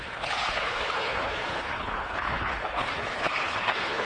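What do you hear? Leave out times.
Ice hockey play heard up close from the referee's skating position: a steady scrape and hiss of skate blades on the ice with scattered knocks of sticks and puck.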